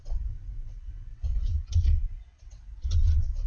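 Computer keyboard being typed on in three short bursts of clicks, each a second or so apart.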